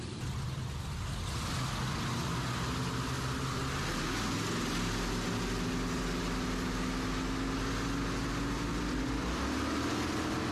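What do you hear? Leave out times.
V16 engines of a 50-foot offshore racing powerboat running hard at speed, their pitch rising and falling with the throttle over a steady rush of water and wind noise.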